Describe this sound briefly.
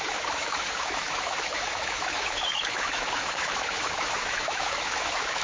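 A brook babbling and trickling steadily, slowly growing louder.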